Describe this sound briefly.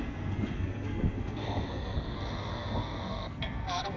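Empty double-stack intermodal well cars of a long freight train rolling past: a steady rumble of steel wheels on rail.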